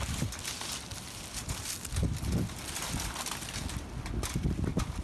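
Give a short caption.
Dry leaves and twigs crunching and crackling underfoot as people push through brush, with wind rumbling on the microphone.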